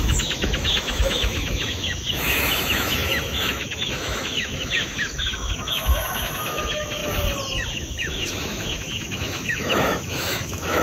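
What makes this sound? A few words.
birds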